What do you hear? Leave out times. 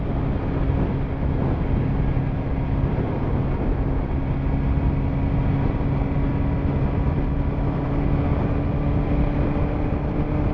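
BMW S1000RR's inline-four engine accelerating hard, pitch climbing and dropping back with each of several upshifts.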